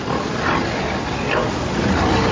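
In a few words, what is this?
boat engine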